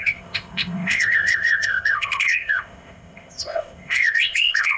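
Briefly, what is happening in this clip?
White-rumped shama (murai batu) singing: loud, varied whistled phrases that swoop up and down.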